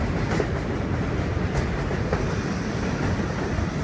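Kawasaki R188 subway train pulling out of the station, its cars rolling past with a steady rumble and a few wheel clicks over the rail joints.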